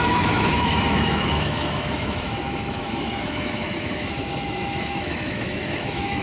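A CC 206 diesel-electric locomotive hauling a passenger train passes close by. The engine's heavy rumble is loudest at first and eases after about two seconds, leaving the steady rolling noise of the passenger coaches' wheels on the rails.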